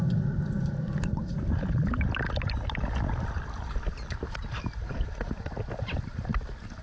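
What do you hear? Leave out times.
Underwater sound as picked up by a camera in a waterproof housing.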